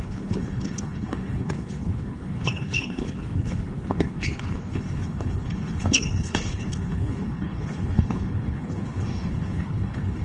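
Tennis being played on a hard court: sharp pops of racket strikes and ball bounces, with several short shoe squeaks on the court surface, over a steady low background hum.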